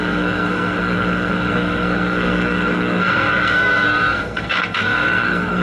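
Buzzing hum from the loudspeaker of a 1955 General Electric GE14T007 television while the centre terminal of its volume control is touched. This injects hum into the audio amplifier and shows that the audio output stage can make sound. The buzz grows louder about halfway through, breaks off with a few clicks as the contact shifts, and then comes back strong.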